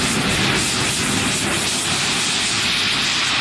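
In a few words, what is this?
model aircraft engine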